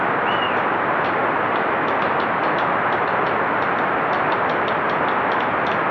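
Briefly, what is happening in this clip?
Steady hiss of a trail camera's microphone in forest ambience, overlaid with faint rapid ticking.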